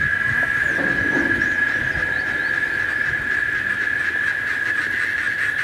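Steady high-pitched buzzing drone of insects on a single note, with a few faint high chirps about one to two and a half seconds in.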